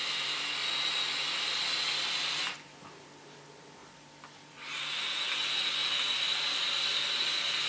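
Two long draws on an e-cigarette's rebuildable atomizer with a 0.33-ohm coil at 38 watts: a steady rush of air through the airflow with a thin high whistle on top. The first draw cuts off about two and a half seconds in, and the second starts about four and a half seconds in and runs to the end.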